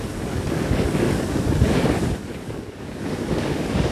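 Rough sea surf breaking and washing onto the shore, with wind buffeting the microphone; the rushing noise swells, eases a little about three seconds in, and swells again.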